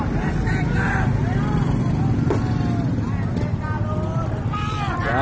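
Trucks driving past with their engines running, a steady low rumble, while the people riding on them shout; loud shouts come at the start and again near the end.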